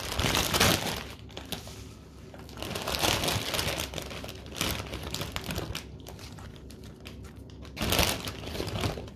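Thin plastic bag of packaged salad greens crinkling as it is handled and shaken out over a bowl, in three bouts with the loudest near the end.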